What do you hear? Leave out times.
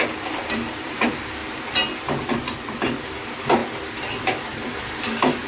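Cabbage and potato pieces sizzling in a steel kadai while a steel spatula stirs them, scraping and clicking against the pan at irregular intervals.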